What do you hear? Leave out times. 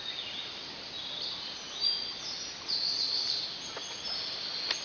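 Wild birds calling in a forest: repeated high chirps and short trills from several birds.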